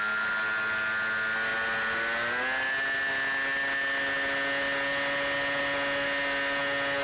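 SunnySky brushless motor and propeller of an FPV fixed-wing RC plane, heard loud and close from the plane's on-board camera. The pitch is steady at first, rises about two and a half seconds in as the throttle is opened, then holds at the higher pitch.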